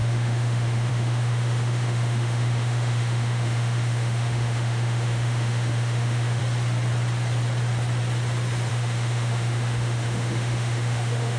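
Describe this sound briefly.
Motorboat engine running steadily under way, a constant low hum under a steady rush of wind and water.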